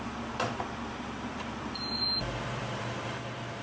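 Induction cooktop running with a steady low electrical hum. Two clicks sound in the first second, and a short high beep from its controls comes about two seconds in.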